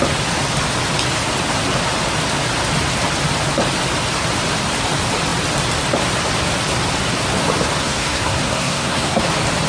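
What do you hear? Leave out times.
Steady rain falling on a swimming pool and concrete patio.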